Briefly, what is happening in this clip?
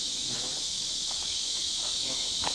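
Steady, high-pitched chorus of insects trilling without a break, with scattered footsteps on a dirt path.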